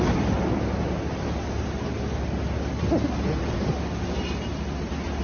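Ryko Soft-Gloss Maxx 5 automatic car wash running: a steady, loud rush of water spray and spinning wash brushes. It opens with a split-second burst of TV-static glitch noise.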